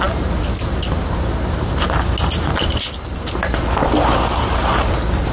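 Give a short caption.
Light, scattered clinks of stacked bangles on the wrists as hands stitch a button on by needle and thread, mixed with soft rubbing of thread and cloth.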